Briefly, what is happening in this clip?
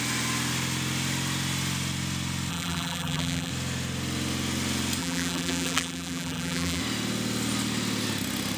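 Gravely tractor's engine running while plowing snow, its pitch dipping and recovering again and again as the load and throttle change.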